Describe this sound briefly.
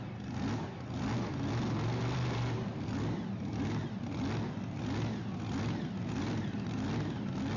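Supercharged V8 of a mini unlimited pulling tractor running flat out.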